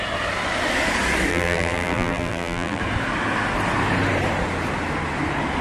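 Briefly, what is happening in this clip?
Road traffic: several cars pass on a wet road, their tyres hissing and engines humming, the sound swelling and fading as each one goes by.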